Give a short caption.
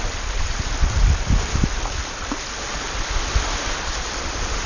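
Small waves lapping and washing on a sand-and-pebble shore, a steady hissing wash.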